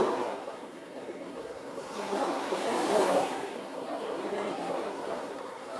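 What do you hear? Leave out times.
Surf breaking and washing up a sandy beach.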